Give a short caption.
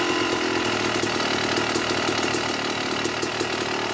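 A 2009 Yamaha YZ250's two-stroke single-cylinder engine idling a little higher than normal, its pilot air screw turned out too far so that it sucks extra air through the carburettor.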